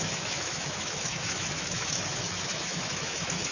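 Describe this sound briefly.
Heavy rain pouring down, a dense steady hiss.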